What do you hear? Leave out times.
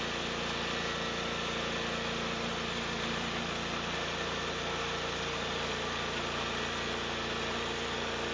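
TimberKing 1220 bandsaw mill running steadily, its engine under load as the band blade saws lengthwise through a mesquite log.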